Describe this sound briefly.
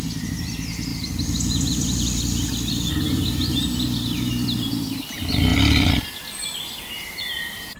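Leopard giving a steady low growl.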